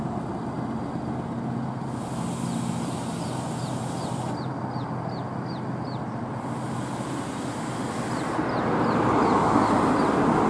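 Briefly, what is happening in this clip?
Mitsubishi Fuso tandem-axle cargo truck's diesel engine running as it passes close by and pulls away round a bend, with loud bursts of air-brake hiss coming and going several times.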